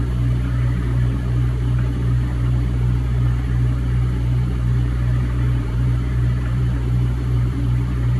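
A steady low hum with a faint even hiss and no distinct events: background room noise.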